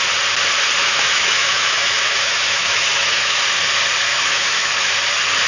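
Lamb pieces sizzling in oil in a karahi, a steady even hiss as the meat is fried.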